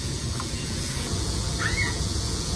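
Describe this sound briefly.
Steady low rumble and hiss of background noise.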